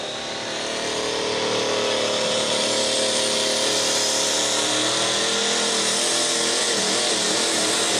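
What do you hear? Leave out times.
Turbocharged pro stock diesel pulling truck at full throttle.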